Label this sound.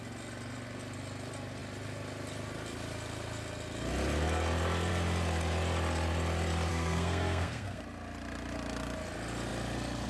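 vehicle engine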